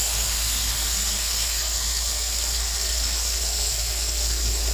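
Freshly added blended chili spice paste sizzling steadily in hot oil in a pan as it starts to sauté.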